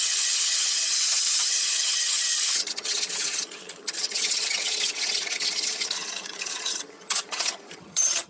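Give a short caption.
Stainless-steel workshop sounds.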